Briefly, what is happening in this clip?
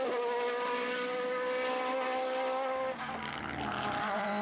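Hillclimb sports-prototype race car engines at full throttle.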